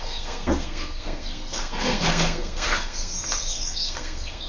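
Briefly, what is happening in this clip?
Birds chirping.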